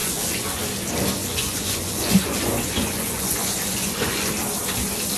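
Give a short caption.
Handheld shower sprayer running steadily, water spraying over a small dog's wet coat and splashing into a bathtub.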